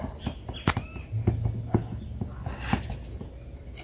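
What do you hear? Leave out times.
Plastic bag crinkling and rustling as it is handled, in scattered light clicks and crackles.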